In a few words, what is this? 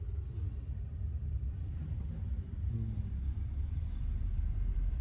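cable car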